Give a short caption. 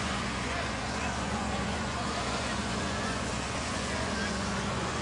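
Fire engine running with a steady low drone as a firefighting hose line sprays water onto a burning car.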